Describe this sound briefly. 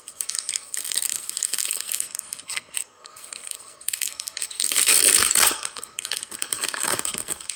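A foil trading-card pack crinkling in the hands and being torn open along its seam. It starts after a short quiet moment.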